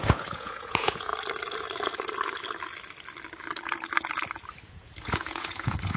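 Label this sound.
pouring liquid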